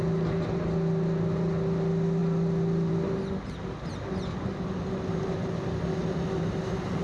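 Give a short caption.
Road vehicle's engine droning at cruising speed over steady road noise.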